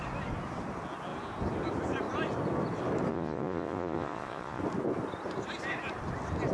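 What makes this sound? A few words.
shouting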